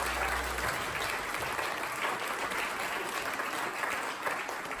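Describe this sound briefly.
Audience applauding, with some voices cheering.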